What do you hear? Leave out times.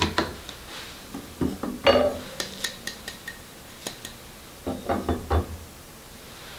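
Light clinks and taps of a ceramic coffee dripper filled with grounds being lifted and handled against its wooden holder and glass server, in several short clusters of clicks.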